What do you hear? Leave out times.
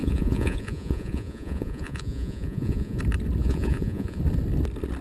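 Mountain bike rolling over a gravel dirt track, heard through a handlebar-mounted camera: a constant low rumble with many small rattles and clicks, and wind buffeting the microphone.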